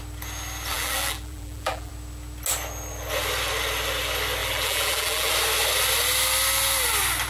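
Cordless drill-driver backing a case screw out of an Aiwa CS-230U boombox. It gives a short burst and a few sharp clicks, then a longer run of about four seconds that grows louder partway through, its whine rising in pitch before it stops.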